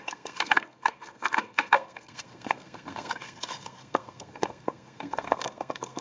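Irregular clicks and light knocks from a GM HEI distributor being turned and wiggled by hand as it is worked down into a small-block Chevy V8, its shaft not yet seated on the oil pump drive.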